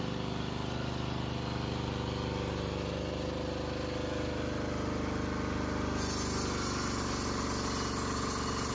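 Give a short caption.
An engine running steadily.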